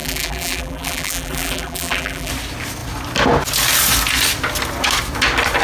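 Scissors snipping through pattern paper, with the paper rustling against a plastic table cover. About three seconds in, a louder knock as the scissors are set down on the table, followed by paper being handled.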